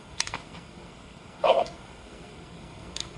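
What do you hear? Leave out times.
Browned chicken cubes being moved from a frying pan onto paper towels on a plate to drain the oil. A series of short, irregularly spaced taps and scrapes of the utensil and pieces against pan and plate.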